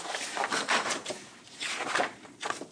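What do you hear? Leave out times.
Paper rustling as the pages of a picture book are turned and handled: a run of irregular soft rustles and flicks.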